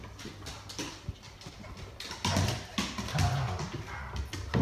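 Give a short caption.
Airedale terriers' claws clattering and skittering on a hardwood floor as an adult dog and a puppy chase and wrestle.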